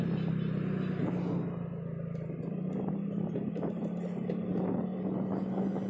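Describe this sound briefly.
Motorcycle engine running steadily while riding, heard from on board the bike.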